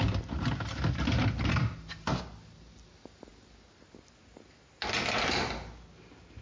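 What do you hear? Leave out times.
GE QuietPower 3 dishwasher being opened and taken apart by hand: the door opens.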